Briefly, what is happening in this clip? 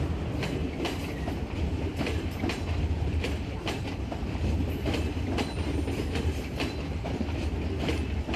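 Class S14 diesel multiple unit passing at close range: wheels clicking over the rail joints in a steady run, over a constant low rumble.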